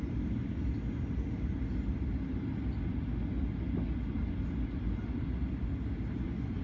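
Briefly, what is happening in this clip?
Steady cabin noise of a Boeing 737-900ER descending on approach to land: the CFM56-7B engines and the rush of air past the fuselage, heard from a window seat over the wing, heavy in the low end with faint steady hums above it.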